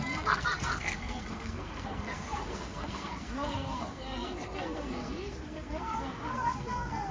Bindermichl Tunnel, Linz, Austria - Younger kid playing, scoters, mums chatting. Nice evening atmos
Play area for younger kids. Much used in the evening on a beautiful day like this.
Oberösterreich, Österreich